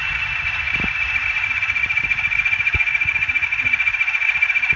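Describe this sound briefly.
A DCC sound decoder in an N gauge Graham Farish Class 20 diesel model plays the Class 20 engine sound while the model runs. The sound carries a high whine that slowly falls in pitch and grows louder as the model comes closer.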